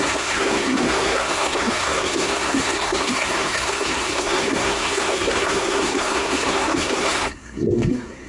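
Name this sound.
planting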